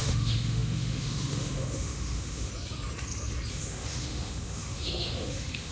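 Outdoor ambience with a few faint, short bird chirps and a low hum that fades out about one and a half seconds in.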